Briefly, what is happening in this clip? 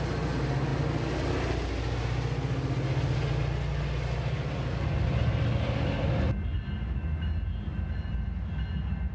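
Metra commuter train of stainless-steel bilevel gallery cars running past on the rails: a steady, loud rumble of wheels and running gear.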